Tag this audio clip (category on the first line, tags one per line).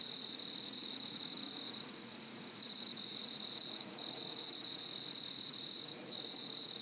Soundscapes > Nature
Field-recording
Insects
Drowsy
Night